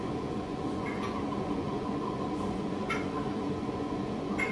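Whisky being poured from a bottle into a small tasting cup, with three light clinks of the bottle against the cup: about a second in, about three seconds in, and near the end. A steady background hum runs underneath.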